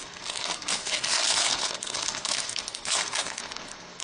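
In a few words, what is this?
plastic bag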